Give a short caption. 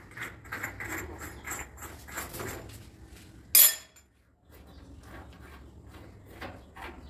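Metal plumbing fittings (chrome wall flanges and brass threaded connectors) clinking, scraping and knocking as they are handled and unscrewed by hand at a tiled wall.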